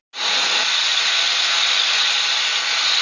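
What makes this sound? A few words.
vacuum cleaner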